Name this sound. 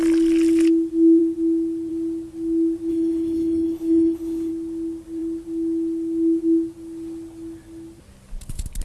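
pouring water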